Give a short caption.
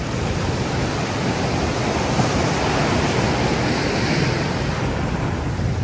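Ocean surf washing onto the beach, swelling and fading as each wave comes in, with wind buffeting the microphone.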